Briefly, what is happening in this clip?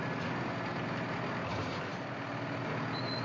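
Farm tractor's diesel engine running steadily, heard from inside the cab.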